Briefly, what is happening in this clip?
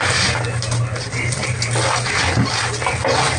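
Hands kneading stiff dough with a little water: soft, irregular squishing and patting, over a faint steady low hum.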